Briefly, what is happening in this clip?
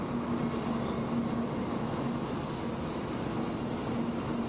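Taiwan High Speed Rail 700T train pulling into an underground station.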